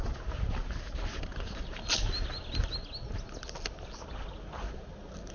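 Footsteps on a dirt lane, with birds chirping. About one and a half seconds in comes a single sharp click, the loudest sound, followed at once by a quick run of short, high bird chirps.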